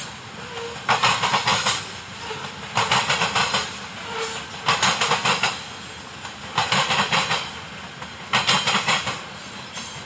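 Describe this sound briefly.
Freight train of covered hopper cars rolling past, its wheels slamming over a railroad crossing diamond.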